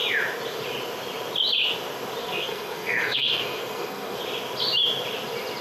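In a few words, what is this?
animal call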